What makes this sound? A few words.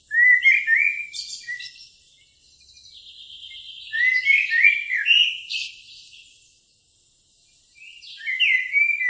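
bird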